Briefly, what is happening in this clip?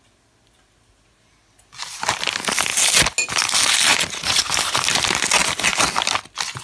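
A Sealed Air padded paper mailer being torn open and crumpled by hand, in bouts of crinkling and tearing with short quiet gaps.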